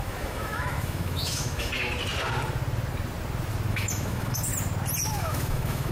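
Light rustling and crackling in dry leaf litter, with a few sharp little ticks, over a steady low hum.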